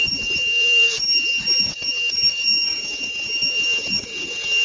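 Palm router with a quarter-inch straight bit running at full speed, a steady high-pitched whine with the hiss of the bit cutting a rabbet along the edge of a plywood panel.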